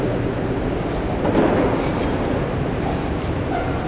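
Steady rustling and rumbling handling noise from a body-worn camera rubbing against clothing as the wearer moves, with a brief swell about one and a half seconds in.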